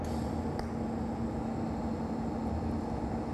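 Low-amperage DC TIG welding arc on thin Inconel 625 tubing, running at about 22 amps with a thoriated tungsten and argon shielding gas. It makes a steady hiss with a low hum, and there is one click about half a second in.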